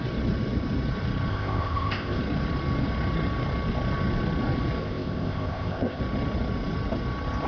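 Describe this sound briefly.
A portable generator runs steadily, charging the trolling-motor battery.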